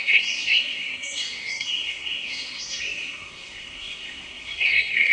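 Birds chirping and twittering, a steady background of many short overlapping calls, busiest at the start and again near the end.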